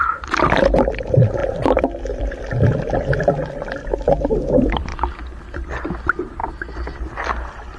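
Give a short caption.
Water as heard by a camera microphone held underwater and at the surface.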